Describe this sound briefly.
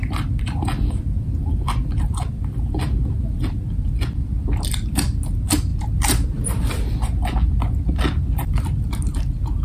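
Close-up crunchy chewing and biting of raw vegetables and greens dipped in papaya-salad dressing, a dense run of crisp crunches with a few louder bites.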